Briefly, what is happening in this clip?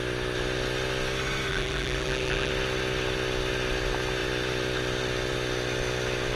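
110cc quad's single-cylinder engine running under way.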